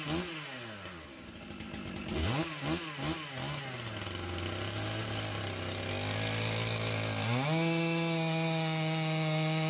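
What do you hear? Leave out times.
Stihl MS 661 C-M chainsaw, a big two-stroke saw, idling.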